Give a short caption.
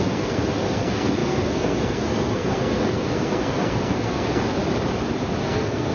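Escalator running as it is ridden: a steady mechanical rumble of the moving steps and drive.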